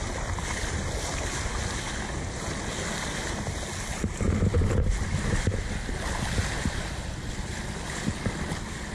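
Bow wave rushing and splashing along the hull of a sailboat under way, with wind on the microphone; louder low buffeting comes about four seconds in and lasts a second or so.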